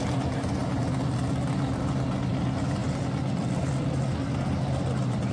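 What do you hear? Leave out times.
Dragster engines idling at the starting line: a loud, steady low drone that holds the same pitch throughout.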